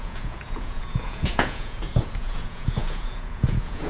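Handling noise: irregular low thumps and a few sharper clicks, the sharpest about one and a half seconds in, over a steady low hum.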